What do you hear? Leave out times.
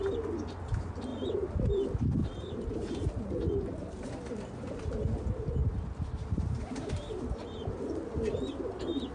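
A flock of Pakistani flying pigeons cooing continually, with occasional wing flaps. Faint high chirping of small birds runs in the background.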